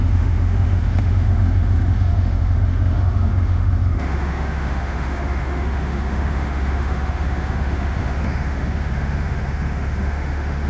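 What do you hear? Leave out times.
Small outboard motor running steadily, pushing a small open motorboat along at cruising speed.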